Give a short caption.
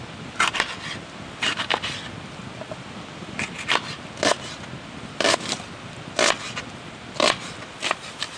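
Kitchen knife slicing vegetables on a wooden cutting board.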